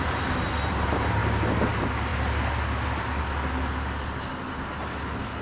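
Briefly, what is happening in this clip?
Diesel-hauled commuter train passing.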